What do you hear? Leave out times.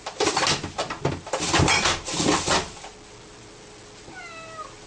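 Cat flap rattling and knocking against the door in bursts of sharp clatters as an overweight cat wriggles its body through it. Two faint short meows come in the quieter gaps.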